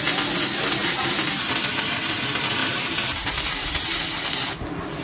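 Electric arc welding: the arc gives a steady crackling hiss that starts just after the beginning and stops about four seconds in.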